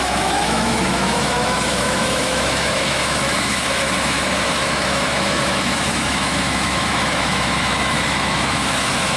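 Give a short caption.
Zetor tractor's diesel engine running steadily while it drives a side-mounted grass mower.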